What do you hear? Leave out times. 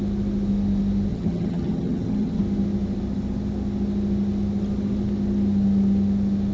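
Engine-driven straw mulch blower running steadily while it blows straw out through its hose: a steady low hum that swells a little now and then.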